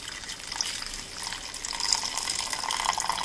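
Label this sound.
liquid pouring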